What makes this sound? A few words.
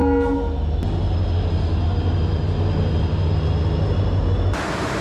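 train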